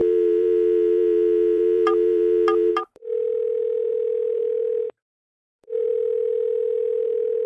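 Telephone dial tone held for about three seconds, with three short keypad beeps as a number is dialled, likely 911. Then the line rings twice with the ringback tone.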